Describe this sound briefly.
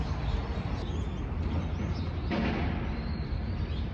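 Small birds chirping over a steady low rumble.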